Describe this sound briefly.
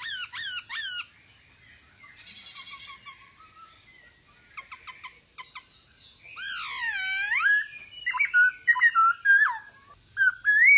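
Black-throated laughingthrush (poksay Hongkong) singing loud, varied whistled phrases that slide up and down in pitch.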